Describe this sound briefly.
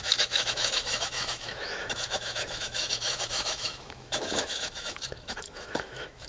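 Garden hoe scraping and rasping through dry soil in quick repeated strokes, with a couple of brief pauses and lighter scraping in the later part.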